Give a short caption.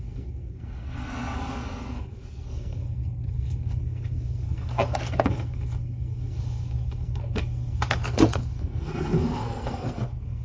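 Close-up handling sounds of hotel room furnishings: a ring binder opened and its pages turned, and a wooden drawer slid open, giving scattered clicks and knocks and a couple of short rustling, sliding sounds over a steady low hum.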